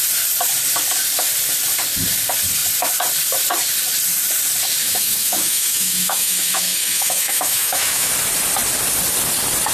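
Cauliflower florets and onion sizzling in a non-stick frying pan as a wooden spatula stirs them, with frequent short scrapes and taps of the spatula against the pan over a steady sizzle.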